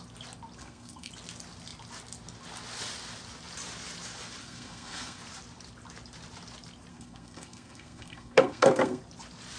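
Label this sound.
dripping water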